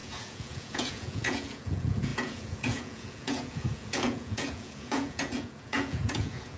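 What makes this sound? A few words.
stirring spoon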